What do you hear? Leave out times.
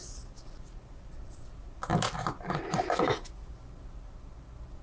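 Small metal embroidery scissors picked up from a marble tabletop and brought to the yarn to snip it.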